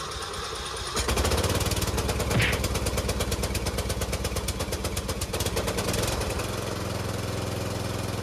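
Murray lawn tractor's Briggs & Stratton flathead engine cranked on the starter for about a second and a half, then catching and running fast. About 6 s in it settles to a steadier, lower run. This is its first start after sitting through a winter, on a freshly installed battery.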